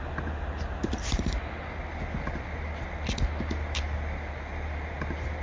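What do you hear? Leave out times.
A few computer mouse clicks.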